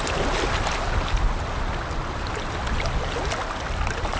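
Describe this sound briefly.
Water splashing and sloshing over a steady low rumble, as heard from a boat on the water.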